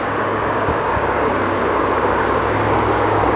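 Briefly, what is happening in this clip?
Steady rushing noise with a low hum underneath, slowly growing louder.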